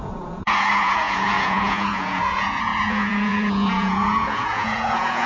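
Tyres squealing and skidding on asphalt as a Mercedes-Benz car is drifted, starting abruptly about half a second in, with a steady engine note underneath; before that, a low traffic rumble.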